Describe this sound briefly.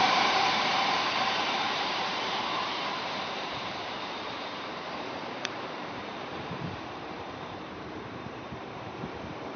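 An electric commuter train passes.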